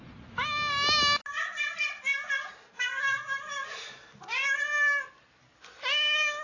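Domestic cat meowing over and over: a run of five or six long, drawn-out meows with short gaps between them.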